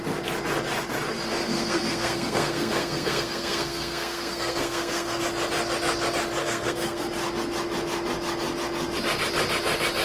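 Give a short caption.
Hand sanding of an epoxy-coated wooden kayak cockpit coaming with a small homemade sanding stick, self-adhesive sandpaper on a metal strip.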